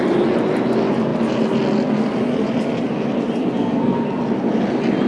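Steady drone of NASCAR Cup stock cars' V8 engines running at speed on the track, holding an even pitch.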